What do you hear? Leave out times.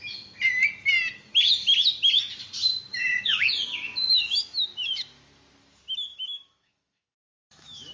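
Oriental magpie-robin singing loud, varied whistled phrases and chirps in quick succession.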